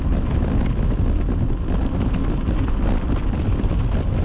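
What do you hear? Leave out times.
Wind buffeting the microphone over the steady noise of a bicycle being ridden along the trail, its tyres rolling on the path surface.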